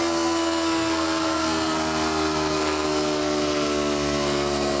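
Kawasaki Ninja 300's parallel-twin engine running loud and steady through a Mivv Suono slip-on exhaust, its pitch easing slowly down.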